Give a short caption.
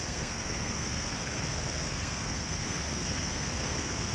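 Steady, loud rush of wind over an externally mounted camera in flight, with the low drone of the Van's RV-10's piston engine and propeller beneath it.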